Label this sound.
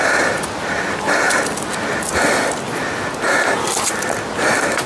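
breathing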